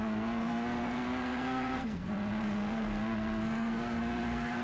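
Suzuki Hayabusa motorcycle engine in an off-road cross-kart buggy pulling under power, heard from inside the cockpit. Its note holds high and steady, dips briefly about two seconds in, then picks straight back up.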